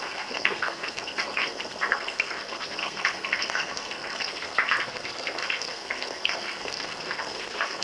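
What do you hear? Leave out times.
Batter-coated ripe nendran banana halves deep-frying in hot oil in a steel pot: a steady sizzle with dense, fast crackling pops.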